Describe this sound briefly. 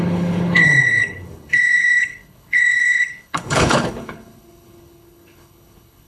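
Microwave oven finishing its cycle.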